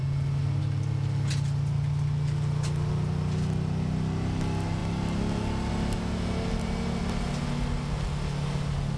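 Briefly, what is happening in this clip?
Audi race car's engine running hard on track, heard from inside its stripped cabin over road and wind noise, its pitch rising and falling several times with throttle and gear changes. Occasional sharp clicks and rattles come from the bare cabin.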